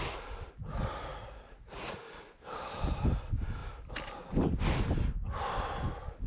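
A hill walker's heavy breathing, rasping in and out at about one breath a second under the strain of the climb, with wind rumbling on the microphone.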